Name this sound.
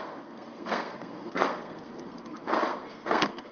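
ratchet wrench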